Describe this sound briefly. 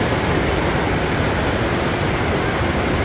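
Whitewater rapids rushing steadily, a loud even wash of churning river water.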